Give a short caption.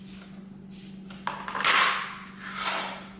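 Flat pressboard sofa frame pieces being handled on a tile floor: light clicks.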